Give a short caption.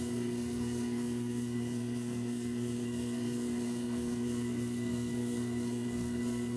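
Small lathe driven by a 110-volt DC motor on a router speed control running at a steady speed, with an even, constant hum, while a brass clock part is shined up on it.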